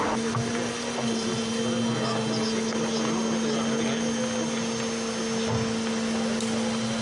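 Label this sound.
hum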